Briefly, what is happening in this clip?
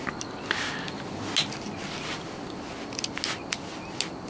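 Light clicks and small snaps from a Victorinox Huntsman pocket knife being handled.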